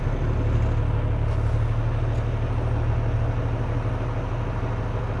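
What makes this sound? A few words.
truck engine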